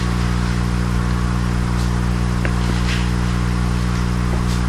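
Steady electric hum of air pumps aerating the hydroponic tanks, with a few light taps from plastic containers being handled.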